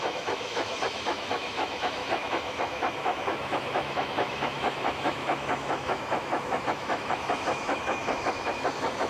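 Narrow-gauge steam locomotive working a train, its exhaust chuffing evenly at about four beats a second over a steady hiss of steam.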